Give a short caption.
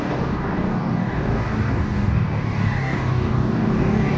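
Road traffic.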